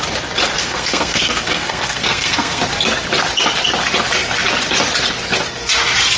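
A fork stirring a runny egg-and-milk mixture with chopped vegetables and bread in a plastic bowl: quick, irregular clicks and scrapes of the fork against the bowl.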